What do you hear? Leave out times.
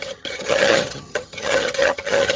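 A stir stick scraping round a cup of wet Cement All mixed with black dye, in quick repeated strokes.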